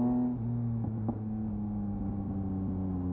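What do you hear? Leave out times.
2023 Yamaha MT-09's inline three-cylinder engine through a LeoVince LV Race exhaust, pulling under acceleration with the pitch climbing.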